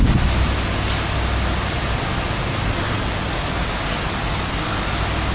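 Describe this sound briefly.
Steady low background hum from a handheld recording.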